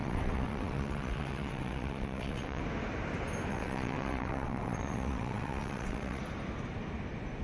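Steady background noise of city road traffic, an even rumble without distinct events.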